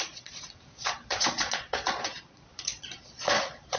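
Tarot cards handled and flicked out of a deck by hand: a run of short papery snaps and slaps, the sharpest about three and a half seconds in.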